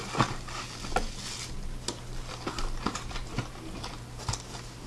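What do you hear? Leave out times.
Plastic shrink wrap and card-pack wrappers crinkling and rustling as hands handle and open trading card boxes, with irregular crackles and light knocks of cardboard.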